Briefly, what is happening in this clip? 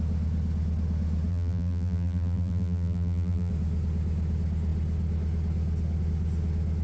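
Steady low drone of a de Havilland floatplane's engine and propeller running at low power on the water, heard from inside the cockpit.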